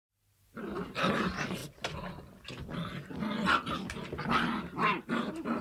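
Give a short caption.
A run of separate animal recordings. First comes faint outdoor sound with a few bird chirps.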